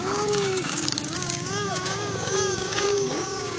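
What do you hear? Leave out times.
A child's voice making long, wavering vocal engine noises while playing with a toy excavator, the pitch rising and falling continuously.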